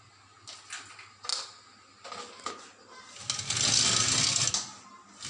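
Handling noise of a handheld phone being moved about: a few light knocks, then a louder rubbing scrape with a low rumble lasting about a second and a half from about three seconds in, and a sharp knock near the end.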